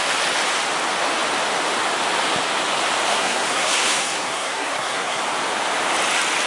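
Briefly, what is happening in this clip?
Moderate Baltic Sea waves breaking and washing up a sandy beach: a continuous rush of surf that swells and eases gently.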